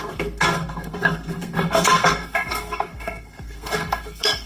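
Chrome-plated bidet siphon and waste pipe parts clinking and rattling in a series of irregular metallic clicks as they are handled and pulled free from the drain.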